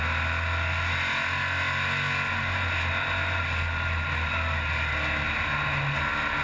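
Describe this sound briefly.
Race car engine running under load, heard from inside the cockpit.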